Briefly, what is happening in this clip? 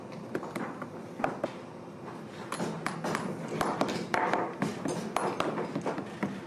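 Shoemaker's hammer tapping tacks through a leather boot upper into the insole while it is held stretched over the last with lasting pliers. The taps come in short, quick runs with pauses between.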